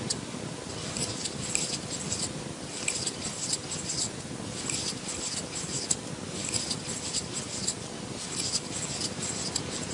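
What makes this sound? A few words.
crochet hook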